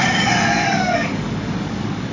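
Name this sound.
rooster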